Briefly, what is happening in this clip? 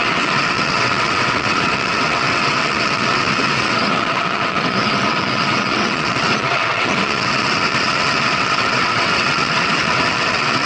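Kymco Agility City 125 scooter cruising at around 50 km/h: a steady engine drone mixed with rushing wind on the action camera's microphone.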